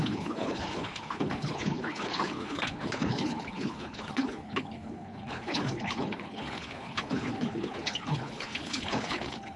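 Water sloshing and gurgling, with many scattered small clicks and knocks.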